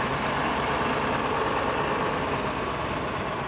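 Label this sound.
bus engine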